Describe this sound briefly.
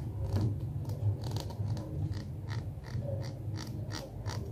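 Plastic comb's teeth scratched close to the microphone.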